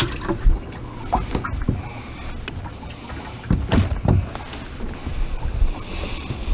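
Scattered knocks and clicks of fishing rods and gear being handled in a fishing boat, with a sharp click a little over two and a half seconds in and two thumps around four seconds in. A short hiss comes near the end.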